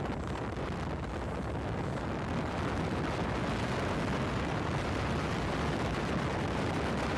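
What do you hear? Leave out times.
Steady rush of wind buffeting the microphone over the continuous drone of a cruise boat's engine as it moves through the water.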